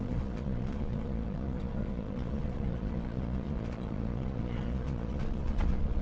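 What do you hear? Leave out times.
Added ambience of a car driving, a steady engine drone.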